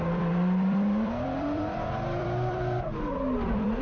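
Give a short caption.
Car engine heard from inside the cabin while the car is drifted.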